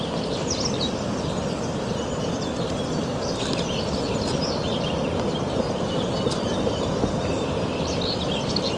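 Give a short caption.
Small birds chirping and twittering again and again over a steady background hiss, with no single call standing out.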